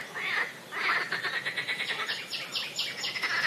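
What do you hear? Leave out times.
Frogs calling in chorus: short calls of rapid pulses, one after another and overlapping, with brief gaps.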